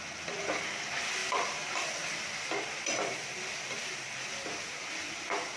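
Chicken, onion and carrot frying in oil in a kadai (wok), sizzling steadily, while a metal spatula stirs them, scraping and knocking against the pan several times.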